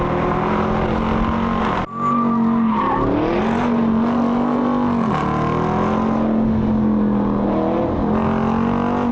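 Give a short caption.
Car engine revving hard, its pitch holding, dropping and climbing again over and over as it is driven.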